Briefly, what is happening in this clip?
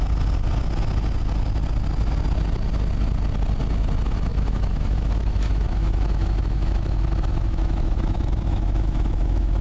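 4BT Cummins four-cylinder turbo diesel in a 1971 Dodge pickup, heard from inside the cab while cruising: a loud, steady, distorted engine drone. Over it a thin, high turbocharger whistle slowly falls in pitch.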